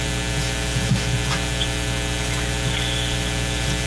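Steady electrical mains hum in the recording, with its evenly spaced overtones, and a faint brief bump about a second in.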